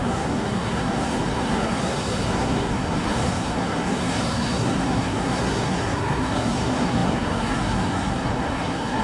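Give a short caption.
Rake of passenger coaches rolling past on the rails: a steady rumble of wheels on track.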